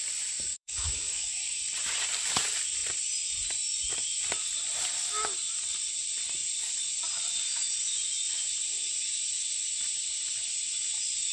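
Steady high-pitched insect drone with a hiss, with scattered faint clicks and rustles. The audio drops out for an instant about half a second in.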